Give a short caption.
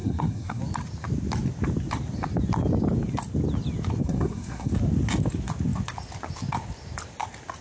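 Thoroughbred stallion's hooves clip-clopping at a walk on pavement.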